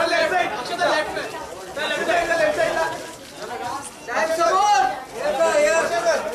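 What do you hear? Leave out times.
Chatter of several voices talking and calling over one another.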